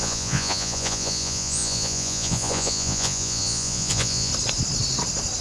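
Scattered light clicks and knocks of gloved hands handling the battery and plastic housing of an electric knapsack sprayer, over a steady chorus of crickets.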